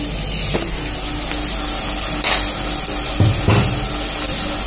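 Onions, elephant-foot yam and green peas frying in an aluminium pressure cooker, a steady sizzle, with a few sharp knocks of a spoon as chilli powder is spooned in.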